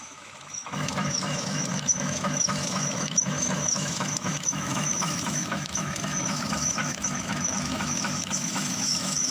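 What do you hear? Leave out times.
Power-driven sugarcane crushing mill running, its gears and rollers working with a steady high squeal over a low rumble.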